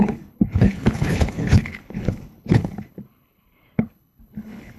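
Handling noises from a plastic container and a wire-mesh lid: irregular rustling, scraping and sharp knocks, densest over the first three seconds, then a single click about four seconds in.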